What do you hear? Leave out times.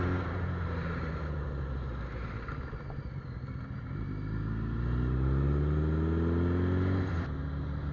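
Suzuki Hayabusa's inline-four engine pulling hard through the gears, its pitch climbing under acceleration and dropping at each gear change several times, over wind rush. One sharp click late on.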